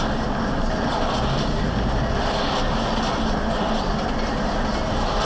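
Steady road and engine noise of a car driving slowly, heard from inside the cabin: an even rumble and hiss with no sharp events.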